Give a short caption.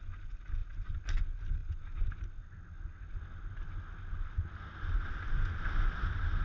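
Mountain bike riding fast down a dry dirt singletrack, heard from a helmet-mounted camera: wind buffeting the microphone and the rumble of the tyres over the dirt. Sharp knocks and rattles from the bike come over the bumps.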